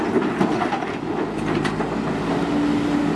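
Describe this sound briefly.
JCB 3DX backhoe loader's diesel engine running steadily under load while the backhoe works, with rocks knocking and clattering now and then as stone is scooped and dumped.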